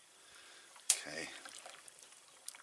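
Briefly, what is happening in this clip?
A wooden spoon stirring watery sodium silicate solution in a glass bowl: faint liquid sloshing and dripping, with a few sharp clicks scattered through it.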